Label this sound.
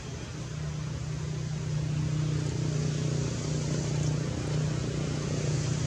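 engine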